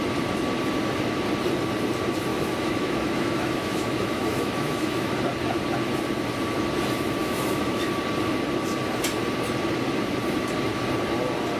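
Tobu Railway electric train running, heard from inside the passenger car: a steady rumble of wheels and running gear with a steady high whine above it.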